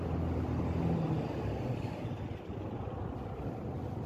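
Road traffic heard from a moving motorbike: engines running with wind and road noise. A low engine hum is strongest in the first second and a half, then eases into the steady traffic noise.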